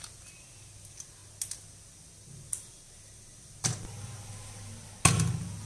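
Light clicks of crab shell and a thin metal pick being handled over a stainless steel sink, then two louder knocks of crab pieces against a steel bowl, about four seconds in and near the end, each followed by a low rumbling for about a second.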